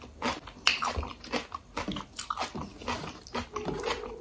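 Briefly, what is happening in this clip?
Close-miked chewing of kadhi chawal, a rice and yogurt-gram-flour curry eaten by hand: a steady run of small, quick, wet mouth clicks and crunches.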